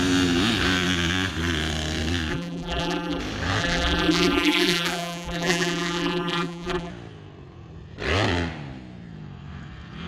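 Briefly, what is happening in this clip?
Yamaha YZ250F four-stroke single-cylinder motocross bike revving hard and backing off again and again as it rides the jumps and berms.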